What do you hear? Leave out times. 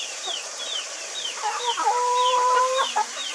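A flock of chickens calling and clucking.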